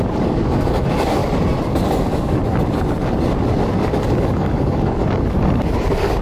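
Passenger train running at speed, heard from an open coach doorway: a steady, loud rumble and rattle of the wheels on the rails.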